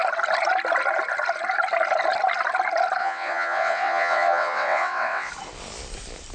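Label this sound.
water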